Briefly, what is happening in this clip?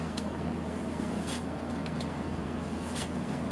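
Yu-Gi-Oh! trading cards being flipped and slid over one another by hand, giving irregular light clicks and snaps. A steady low hum runs underneath.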